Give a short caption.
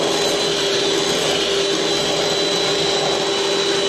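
Electric hand mixer beating eggs as sugar is added. Its motor starts up with a rising whine and settles at a steady pitch.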